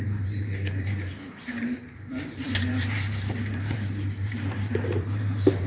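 Paper pages of a printed instruction booklet being flipped and rustled by hand, with a sharp click about five and a half seconds in as a plastic packing tray is handled, over a steady low hum.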